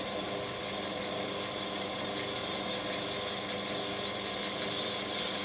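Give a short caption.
Metal lathe running steadily, a mechanical hum with a few steady whining tones from its motor and gearing.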